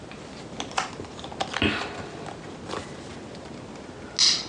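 Fingernails picking at the plastic seal on a small tube of menthol cream: a few faint clicks and scrapes, then one loud, sharp crackle near the end as the seal is pulled off.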